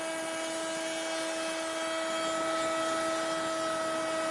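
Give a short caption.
Router motor on a home-built CNC machine running steadily, its small straight bit cutting a slot through thin plywood: a constant high whine over the hiss of the cut.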